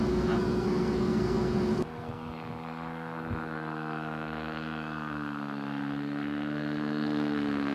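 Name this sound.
drone engine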